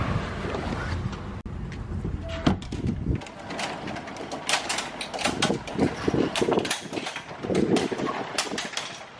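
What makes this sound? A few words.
car door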